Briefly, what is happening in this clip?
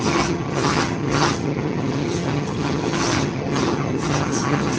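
Espresso machine running: a steady low hum.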